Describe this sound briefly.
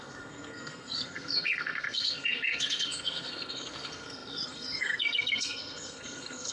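Common nightingale singing: a string of varied phrases, each a quick run of repeated notes, broken by short pauses.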